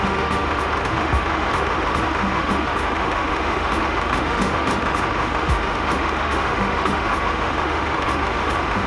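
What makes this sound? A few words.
toy tractor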